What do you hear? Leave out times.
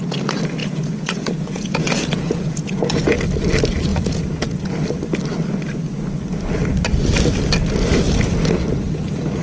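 A metal spoon clicking and scraping against a plate of rice during eating, with chewing.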